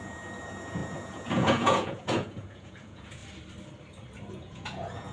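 Dishes being washed by hand at a kitchen sink: a few clinks and clatters of crockery and pans about one and a half seconds in, over a low wash of water.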